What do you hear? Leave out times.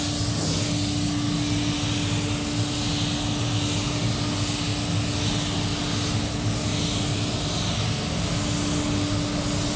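Gravity-feed spray gun spraying a thin coat of primer.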